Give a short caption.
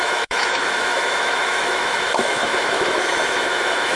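Steady mechanical hum and hiss with several fixed tones, picked up by a camera underwater in a pool, with a few brief knocks.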